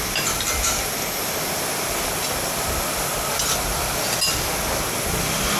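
Steady noise of a street-stall kitchen with a gas burner running under a pot of water, and a few light metallic clinks; the sharpest comes about four seconds in.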